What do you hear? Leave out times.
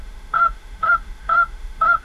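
Goose honking.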